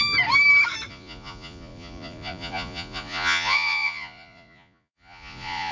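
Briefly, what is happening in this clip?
Domestic hens clucking over and over in quick runs of short arched calls.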